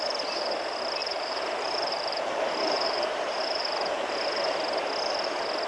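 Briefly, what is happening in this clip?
Steady rush of flowing river water.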